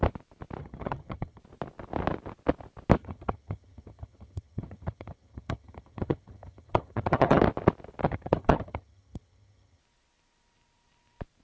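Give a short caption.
Boeing PT-17 Stearman biplane's radial engine idling while the plane taxis, heard through the headset intercom as irregular pops and crackly bursts of engine and wind noise. The audio cuts out to dead silence between bursts, as the intercom gates on and off.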